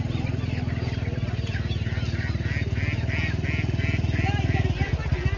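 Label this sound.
motorcycle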